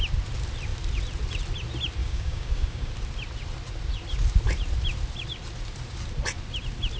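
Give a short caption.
A brood of ducklings peeping.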